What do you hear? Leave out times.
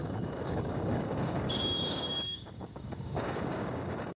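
Auto-rickshaw ride heard from inside the open cabin: the engine's steady drone with wind and road noise.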